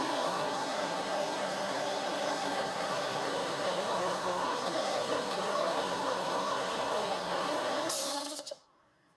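Bostitch oil-free pancake air compressor starting up and running loud and steady. About eight seconds in it is switched off, with a short hiss of air as it stops.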